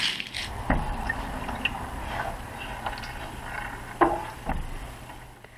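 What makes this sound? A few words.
spice grinder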